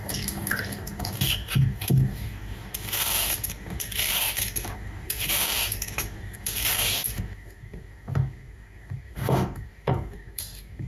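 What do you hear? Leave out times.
Kitchen tap running into a sink while a mushroom is rubbed clean under the stream.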